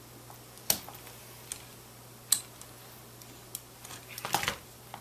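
Scattered sharp clicks and taps of pliers and small metal hardware being handled while nuts on a robot arm's link rods are held and tightened, with a quick flurry of clicks a little after four seconds in.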